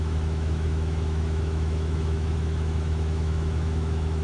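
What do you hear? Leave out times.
Single-engine Cessna's piston engine and propeller droning steadily in level flight, heard from inside the cabin.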